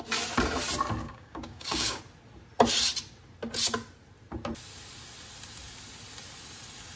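Shredded cabbage and carrot being stirred in a nonstick frying pan with a spatula: several short scraping, rustling strokes. From about four seconds in, a steady frying hiss as the vegetables sauté.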